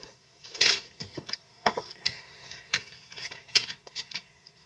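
Irregular taps, clicks and scratchy rustles of a pen writing and of things being handled on a table close to the microphone. The loudest knock comes about half a second in.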